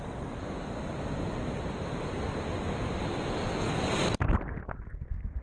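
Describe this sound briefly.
Ocean surf washing around a waterproof GoPro held down in the foam.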